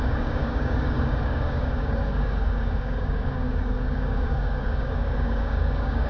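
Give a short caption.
A Nissan Navara four-wheel drive's engine running on a gravel track. First comes a steady low engine and road rumble heard on board.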